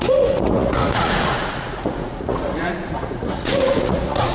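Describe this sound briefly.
Boxing gloves punching leather focus mitts.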